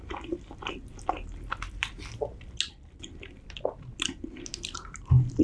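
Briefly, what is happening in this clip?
A person chewing and biting into cooked chicken and rice: an irregular, quick run of mouth clicks and smacks.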